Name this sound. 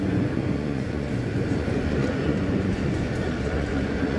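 passing train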